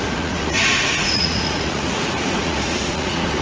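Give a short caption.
Rotary beer filling machine of a bottling line running with PET bottles: a steady dense mechanical clatter and low hum.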